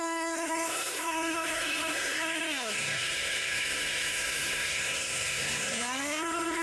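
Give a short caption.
Festool cordless oscillating multi-tool with a plunge base, plunge-cutting into solid oak.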